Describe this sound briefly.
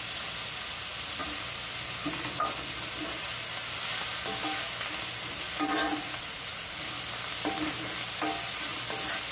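Sliced onions sizzling in butter in a hot cast-iron skillet, a steady frying hiss. A wooden spoon scrapes and taps against the pan now and then as the onions are stirred.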